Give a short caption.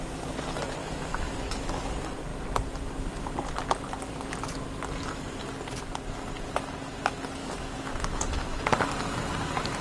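2022 Land Rover Defender V8's 5.0-litre supercharged V8 engine running at low, steady revs while crawling over a steep dirt slope. Its tyres crunch and click over loose stones and gravel.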